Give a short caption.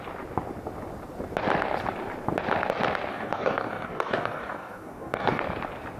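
New Year's Eve fireworks going off.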